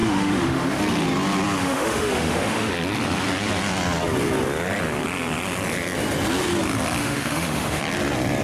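Several motocross bikes racing on a dirt track, their engines overlapping in a buzzing drone. The pitch climbs and drops again and again as the riders open and close the throttle through the turns.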